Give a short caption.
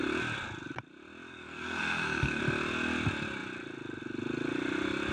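Dirt bike engine running on a rough singletrack, revving up and easing off over and over, with frequent sharp knocks and rattles from the bike jolting over the trail.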